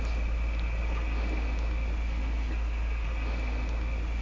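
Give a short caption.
Air rushing into an open RV bathroom faucet as the water lines drain out the open low-point drains.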